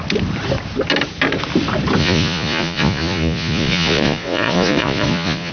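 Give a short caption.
Water slapping against a small boat's hull, with wind on the microphone and scattered sharp clicks and knocks from fishing rods and gear being handled in the boat.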